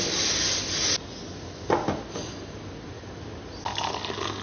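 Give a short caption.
Milk poured into a steel saucepan of boiling tea: a splashing stream of liquid.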